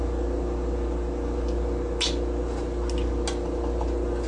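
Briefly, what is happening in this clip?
Steady hum of a kitchen appliance or fan.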